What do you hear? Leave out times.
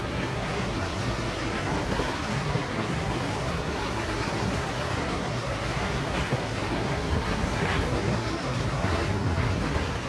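A Lazzara motor yacht running past at cruising speed.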